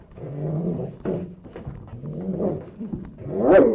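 German Shepherd police dog growling and snarling as it bites and tugs on a padded bite sleeve in controlled-aggression training, a run of growls with the loudest near the end.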